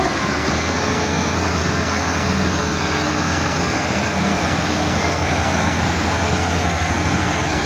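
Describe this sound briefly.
Two tractors' diesel engines running hard under full load in a tug-of-war, their rear tyres spinning in loose dirt.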